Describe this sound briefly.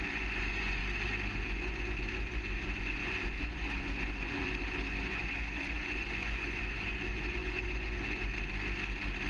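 Half-scale dirt late model race car's small kart engine running hard under race load.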